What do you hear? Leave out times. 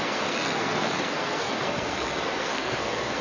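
Steady rush of surf and wind.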